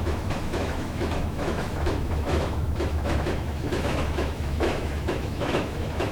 This recording was done on December 31st 2009 with a stereo pair of condenser microphones, a contact mic, and a bullhorn. The house was abandoned and boarded up after a fire.
Detroit, MI, USA